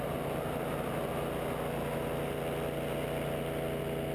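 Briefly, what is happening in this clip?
Silent Twin paramotor trike's engine and propeller running steadily in flight, a constant drone with even overtones.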